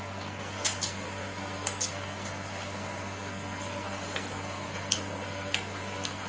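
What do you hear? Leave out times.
Steady low hum with scattered small clicks from eating.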